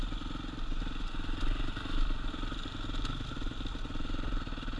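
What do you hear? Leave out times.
Off-road dirt bike engine running over a rough trail.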